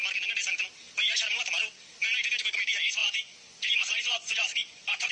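A person speaking in several short stretches with brief pauses, sounding thin and tinny like a voice over a telephone.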